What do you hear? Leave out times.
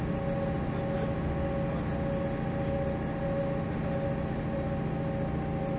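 Mercedes-Benz O405 city bus heard from inside the passenger cabin, its diesel engine running at an unchanging pace: a steady low drone with two steady whining tones above it.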